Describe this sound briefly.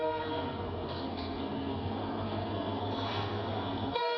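Diesel locomotive's horn sounding as the train approaches: one long blast.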